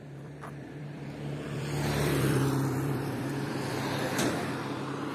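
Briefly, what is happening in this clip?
A car passing close by.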